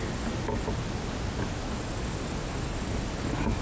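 Near-quiet room tone with a faint steady high hiss and a few faint clicks, two about a second in and one near the end, from an analog oscilloscope's front-panel knobs and switches being worked by hand.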